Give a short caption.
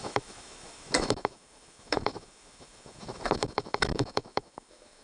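Irregular sharp knocks and clinks of metal outboard housing parts being worked into alignment as the midsection and lower unit are fitted together. They come in short clusters with quiet gaps between.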